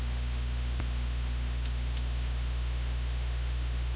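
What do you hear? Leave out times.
Steady low electrical hum with a few faint, scattered computer mouse clicks.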